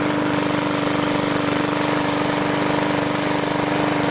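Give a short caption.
Walk-behind lawn mower's overhead-valve engine pull-started, catching at once and running steadily.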